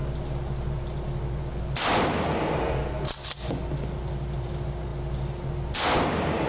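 Winchester 1300 Defender pump-action shotgun fired twice, about four seconds apart. Each shot is a loud, echoing blast. Between the shots the pump slide is racked in two quick clacks.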